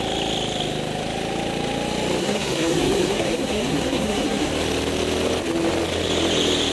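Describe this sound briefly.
Go-kart engine heard from on board, its pitch rising and falling over and over as the kart accelerates out of corners and lifts off for the next.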